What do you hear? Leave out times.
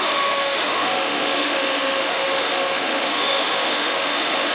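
Arçelik K 1766 1400 W electric meat grinder running steadily under load, its motor giving a constant pitched hum, as it regrinds minced meat into finer mince.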